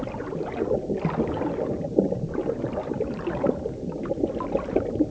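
Underwater ambience: faint, irregular crackling and gurgling water sounds over a low steady hum.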